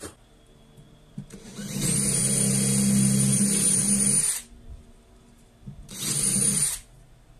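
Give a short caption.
Hand-held electric drill with a twist bit boring through stacked plywood, running in three bursts.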